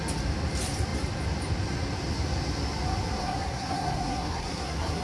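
Okinawa monorail (Yui Rail) train running along its concrete guideway on rubber tyres, heard from inside the car: a steady low rumble with rushing air noise. A couple of faint clicks come about a second in.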